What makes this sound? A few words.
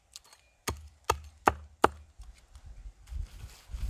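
hatchet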